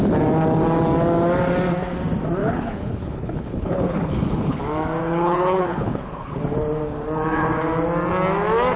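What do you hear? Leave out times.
Audi Sport Quattro E2 rally car's turbocharged five-cylinder engine driven hard, its note climbing in pitch under acceleration and dropping sharply at each gear change, over and over.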